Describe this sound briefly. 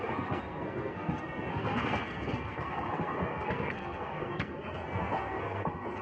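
Freight train's wagons rolling past on the rail: a steady rumble of steel wheels on the track, broken by a few sharp clicks and knocks.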